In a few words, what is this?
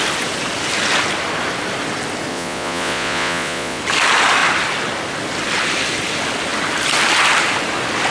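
water waves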